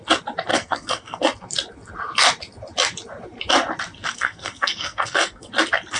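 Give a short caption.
Close-miked eating.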